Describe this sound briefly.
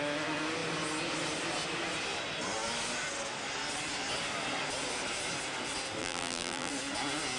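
Several motocross dirt bikes racing, their two-stroke engines revving up and down with the throttle as they pass and jump, one rider on a Kawasaki KX250.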